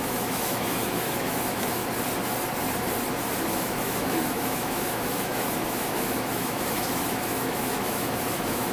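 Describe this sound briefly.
Steady low hum and rubbing noise of an ultrasound examination.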